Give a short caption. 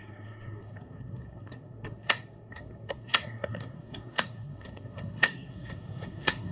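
Canon MG2570S inkjet printer running a colour copy. Its mechanism gives a short whine that falls slightly in pitch.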